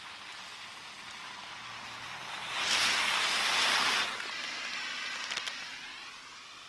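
A car driving past on a snow-covered road, its tyres hissing through the snow. The sound builds, is loudest from about two and a half to four seconds in, then fades as the car moves away.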